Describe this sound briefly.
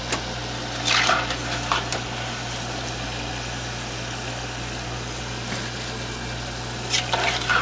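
Hot oil in a Fry Daddy deep fryer sizzling steadily as homemade french fries are lifted out with a slotted spatula. There are short scrapes and knocks of the spatula against the fryer and plate a few times.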